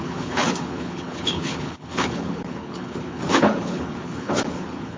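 Knife chopping celery on a plastic cutting board: a few separate knocks, roughly a second apart, over a steady hum.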